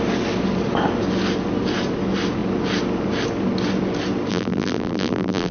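A damp paper towel rubbed over a salted squirrel hide, wiping off the leftover salt in short repeated strokes, about three a second, over a steady low hum.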